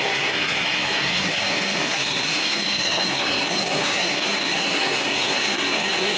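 Metal lathe running steadily, turning a steel shaft held between centres as the cutting tool works it.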